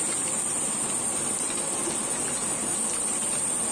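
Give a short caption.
Steady sizzling hiss of sliced onions frying in hot oil in a kadhai.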